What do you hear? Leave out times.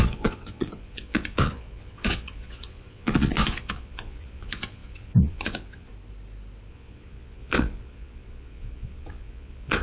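Keystrokes on a computer keyboard, faint and irregular.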